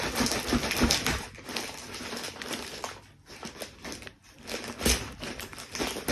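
Plastic courier mailer bag crinkling and rustling as it is pulled and torn open by hand, with a brief lull about halfway through.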